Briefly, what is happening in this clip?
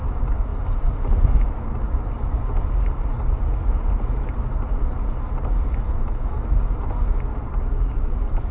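Steady low rumble of road and tyre noise heard inside a moving car's cabin on a wet highway.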